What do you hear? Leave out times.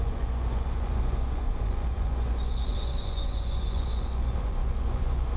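Steady low rumble of a fire truck's engine and road noise inside the cab as it rolls slowly along.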